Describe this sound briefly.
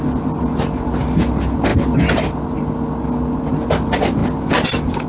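Hand assembly work on a Shapeoko Pro CNC router's aluminium frame: scattered light clicks and taps of tools and hardware as the Y-rail bolts are tightened, over a steady low hum.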